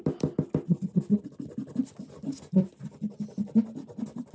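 White eraser rubbed quickly back and forth over a sheet of drawing paper, several short strokes a second, rubbing out the pencil lines under freshly inked Sharpie outlines. The strokes are fastest and loudest in the first second and a half, then go on a little slower.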